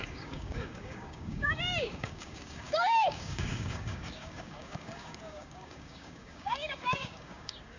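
Children's high-pitched shouts and calls during a football game: a short call about one and a half seconds in, the loudest yell about two and a half seconds in, and two more near the end. Between them come a few short, sharp knocks of the ball being kicked.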